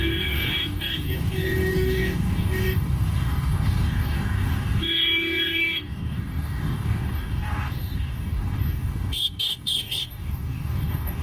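City traffic heard from inside a moving auto-rickshaw: the three-wheeler's engine and road noise run steadily, and vehicle horns toot several times, the longest blast about four and a half seconds in.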